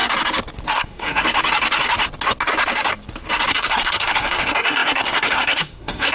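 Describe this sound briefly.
Hand file scraping back and forth across a silver ring, filing its soldered joints flat. The strokes run on continuously.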